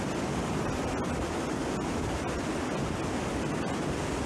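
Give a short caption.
Rough sea surf breaking and washing onto the shore, a steady rushing noise.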